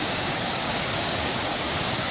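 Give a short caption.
Torrent of muddy floodwater pouring down a spillway chute and churning into a swollen river, a loud, steady rushing noise.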